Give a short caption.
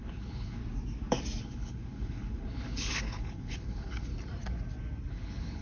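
Unboxing handling sounds: a few light clicks and scrapes as the round plastic base station is lifted from its molded cardboard box tray, over a steady low hum.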